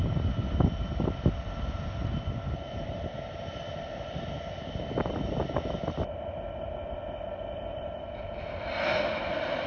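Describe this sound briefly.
Class 66 diesel locomotive's two-stroke V12 engine running with a steady drone.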